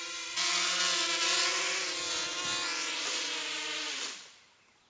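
Small quadcopter's motors and propellers whirring in flight. The whir gets louder about half a second in, then drops in pitch and winds down near the end as the quad comes in to land.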